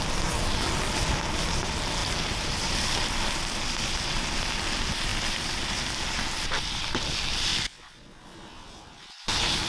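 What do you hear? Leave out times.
Teriyaki-marinated beef spider steak sizzling steadily on the hot steel plate of a wood-fired fire-barrel grill, with a few sharp pops along the way.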